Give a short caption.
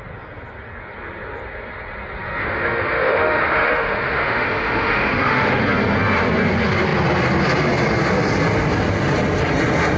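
Ryanair Boeing 737-800's CFM56-7B jet engines at takeoff power as it climbs out and passes overhead.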